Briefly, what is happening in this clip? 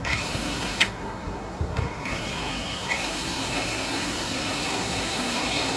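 Cordless drill working into a log: a few short bursts that whine up in pitch.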